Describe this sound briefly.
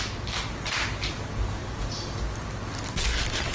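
Plastic bag crinkling and crackling in irregular snaps.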